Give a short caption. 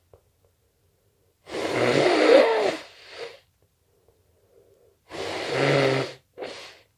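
A person with a head cold breathing loudly and raspily, like snoring.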